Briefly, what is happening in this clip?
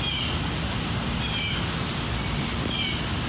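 Insects droning steadily at a high pitch.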